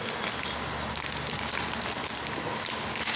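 Rustling and crackling from a handheld camera being moved and handled, with many short, irregular clicks over a steady hiss.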